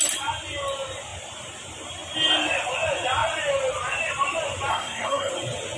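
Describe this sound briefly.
Voices talking in the background, with small clicks of metal parts being handled.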